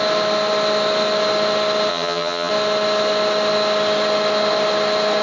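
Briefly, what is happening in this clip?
Winch running on a hydraulic test stand: a steady mechanical whine of pump and gearing, several held tones over a hiss, unchanging in pitch.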